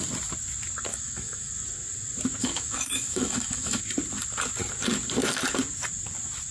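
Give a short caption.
A handheld power tool run in short bursts.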